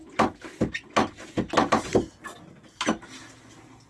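Jabsco manual marine toilet pump worked rapidly by hand, a fast run of strokes about two to three a second, flushing fresh water through the bowl and discharge pipe. The pumping stops a little after two seconds in, with one last stroke about a second later.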